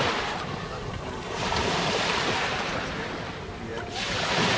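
Shallow sea water washing and splashing at the shoreline, with wind buffeting the microphone. The rushing noise swells at the start and again near the end.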